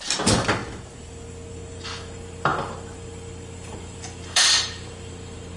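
Refrigerator door pulled open with a loud thump about half a second in, followed by a low steady hum. A smaller knock comes a couple of seconds later and a sharp, loud knock near the end, as things are handled at the open fridge.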